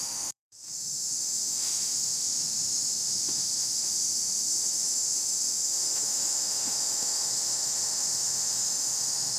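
Steady high-pitched insect chorus droning without a break, cut off completely for a fraction of a second just under half a second in before it returns.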